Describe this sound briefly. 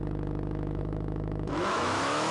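Car engine starting and idling steadily.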